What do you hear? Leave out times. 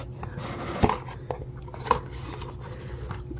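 Small rigid cardboard box opened by hand, the lid sliding off: soft rubbing and scraping of cardboard with three light taps.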